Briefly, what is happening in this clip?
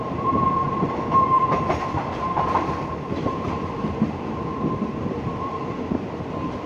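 Ordinary passenger train running on the rails.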